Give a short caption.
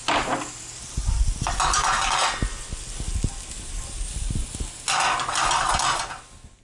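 Corn, red pepper and garlic sautéing in olive oil in a stainless steel skillet on a gas burner: a steady sizzle.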